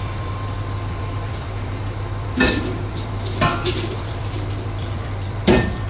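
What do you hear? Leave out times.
Kitchen handling noises: a metal pot, its lid and a steamer insert knocking and clattering a dozen times, with a light metallic tinkle in between. A steady low hum runs underneath.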